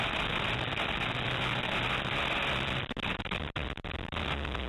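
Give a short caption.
Motocross bike engine heard from an onboard camera, loud and distorted, with wind rushing over the microphone; the engine note climbs and drops in steps as the throttle opens and closes.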